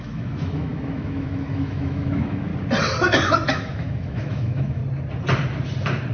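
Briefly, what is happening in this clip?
Steady low drone of racing car engines heard inside a pit garage, with a few sharp knocks and clatters scattered through it.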